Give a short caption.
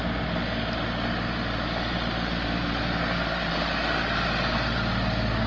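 Kubota three-cylinder diesel engine of a compact loader tractor running steadily.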